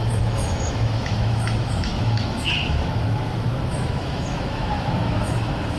Cl., Medellín, Antioquia, Colombia - Bosque
Información Geoespacial
(latitud: 6.257845, longitud: -75.626262)
Bosque San Cristóbal
Descripción
Sonido Tónico: pájaros sonando, carros pasando
Señal Sonora: Guadaña podando
Micrófono dinámico (celular)
Altura: 2,00 cm
Duración: 3:00
Luis Miguel Henao
Daniel Zuluaga
7 November 2021